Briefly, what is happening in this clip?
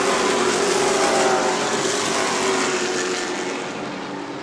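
A field of Sportsman stock cars racing at speed around a short asphalt oval, their engines layered into one steady drone.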